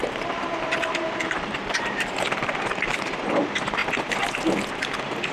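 A hand squeezing and mixing rice with curry on a steel plate: sticky, wet squishing made up of many small irregular clicks.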